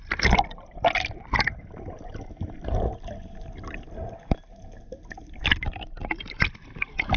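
Underwater water noise heard through a camera housing: gurgling and bubbling around a freediver, with irregular swishes of movement and one sharp click about four and a half seconds in.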